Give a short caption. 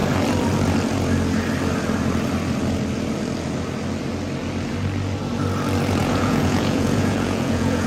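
A pack of Senior Honda quarter midget race cars running laps on a small oval, their small single-cylinder Honda engines buzzing together.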